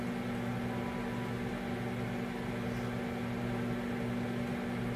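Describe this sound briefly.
Kitchen appliance running with a steady, low electrical hum.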